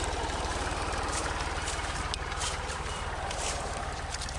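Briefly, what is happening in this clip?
Mountain bike riding along a forest trail: a steady low rumble of tyres and wind on the action-camera microphone, with frequent short clicks and rattles from the bike over the ground.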